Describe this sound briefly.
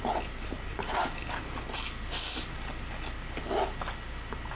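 Close-up mouth sounds of a person chewing a bite of spicy stir-fried instant noodles.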